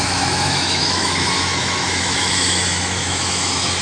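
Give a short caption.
Kubota crawler combine harvester running steadily while cutting and threshing rice, its engine hum mixed with the noise of the cutter and threshing drum.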